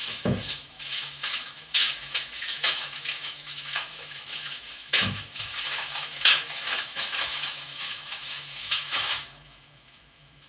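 Crunching, crackling handling noise from food being prepared by hand at a kitchen counter, dotted with a few sharper clicks. It stops abruptly near the end.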